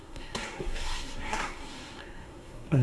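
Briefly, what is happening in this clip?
Scattered clicks of a computer keyboard and mouse.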